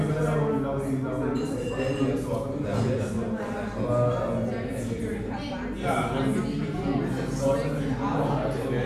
berlin, weydingerstraße: bar - the city, the country & me: bar people
the city, the country & me: august 6, 2011
6 August 2011, 03:43